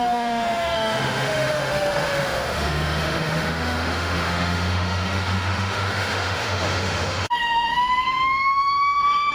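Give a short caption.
Fire engine's mechanical Q siren winding down in long, slow falling wails.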